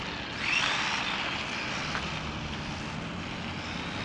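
Small RC truck with a Hobbywing 2435 4500KV brushless motor pulling away over asphalt on a 2S battery: a motor whine that rises and falls about a second in, then a steady rush of drivetrain and tyre noise.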